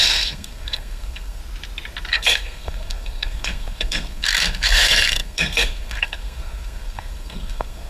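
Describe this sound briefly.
Tools at work: scattered sharp clicks and knocks.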